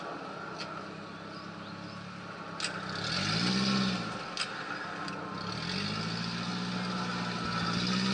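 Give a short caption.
Suzuki Sidekick off-roader's engine revving in pulses in deep clay mud.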